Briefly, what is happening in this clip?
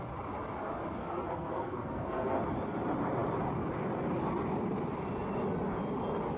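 KAI T-50 jet trainers' single F404 turbofan engines heard from the ground during an aerobatic display.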